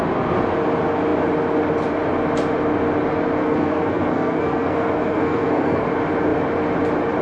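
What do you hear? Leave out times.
An 83-year-old Baby Axelson lathe running, spinning an aluminum bar held in a four-jaw chuck: a steady mechanical running sound.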